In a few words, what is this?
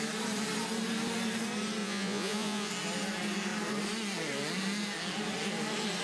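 dirt bike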